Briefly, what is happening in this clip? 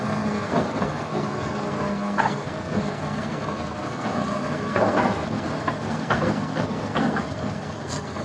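Hitachi ZX350-5G hydraulic excavator running steadily under work, its diesel engine and hydraulics making a steady drone with a faint whine, while it digs and swings.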